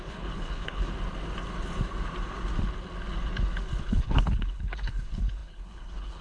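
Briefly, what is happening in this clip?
Mountain bike riding downhill on a rough dirt track: wind buffeting the microphone over a low rumble of the tyres, with occasional knocks and rattles from bumps.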